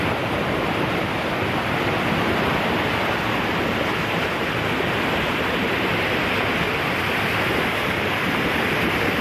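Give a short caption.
Rushing water of a rocky forest stream cascading over stones.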